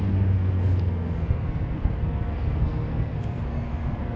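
Motor vehicle engine hum, steady low tones that fade about a second in, leaving a low rumble.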